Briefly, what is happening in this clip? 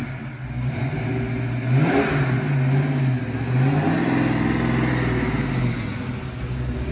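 Ford 331 stroker small-block V8 with a Comp XE274HR cam, short-tube headers and an H-pipe with Flowmaster mufflers, idling with a cammed exhaust note.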